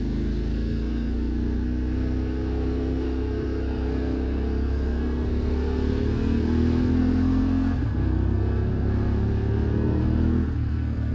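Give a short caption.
BMW F 850 GS Adventure's 853 cc parallel-twin engine running as the motorcycle is ridden.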